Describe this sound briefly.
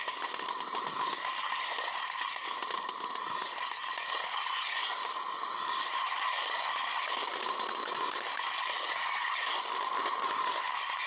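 Union Pacific Big Boy No. 4014 steam locomotive approaching and passing at speed, picked up through a contact microphone attached to the rail.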